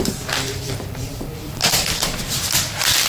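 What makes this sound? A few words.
plastic wrap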